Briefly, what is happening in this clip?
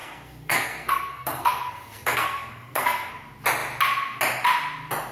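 A long table tennis rally.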